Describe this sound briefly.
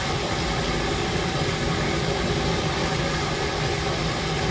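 Steady, even hiss of background noise at a constant level, with no distinct events.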